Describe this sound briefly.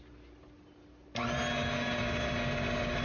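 Electric hand mixer beating flour into peanut-butter cookie dough in a glass bowl.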